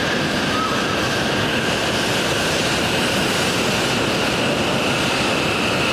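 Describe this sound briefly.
E7/W7-series Hokuriku Shinkansen train pulling along the platform: a steady rush of wheels and running gear, growing a little louder, with high steady whining tones over it.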